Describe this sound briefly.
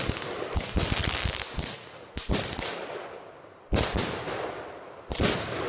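Svea "Gold Bar" firework cake firing its barrage.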